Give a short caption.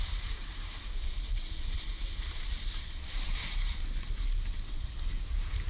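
Wind buffeting a body-worn action camera's microphone during a ski run, a gusting low rumble.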